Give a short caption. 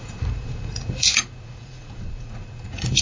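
Small hard parts being handled and fitted on a 1/18-scale RC crawler's front axle.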